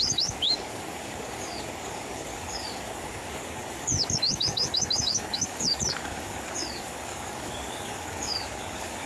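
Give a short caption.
White-eye (pleci) singing in quick bursts of high, rapid chirping notes.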